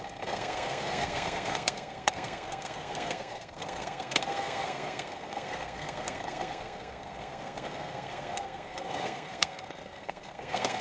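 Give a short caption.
Thunderstorm on an RV: steady rain and wind noise dotted with sharp ticks of drops striking.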